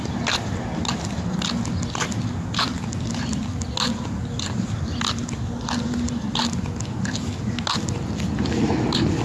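Footsteps on a concrete sidewalk: sharp, crisp shoe clicks at an even walking pace of about one and a half steps a second.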